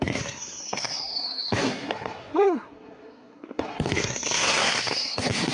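Consumer aerial fireworks going off: a string of sharp bangs and bursts, with a falling whistle about half a second in and another near three and a half seconds in, then dense crackling.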